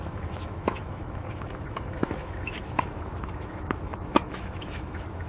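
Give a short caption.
Tennis ball being hit back and forth with racquets and bouncing on a hard court during a doubles rally.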